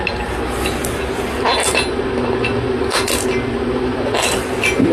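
Cockatoo's beak clicking and knocking on hard objects, a few light clicks and then several sharp clacks about a second apart, as it works at wooden sticks and a plastic water bottle.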